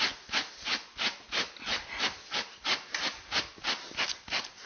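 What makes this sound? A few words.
wool brushing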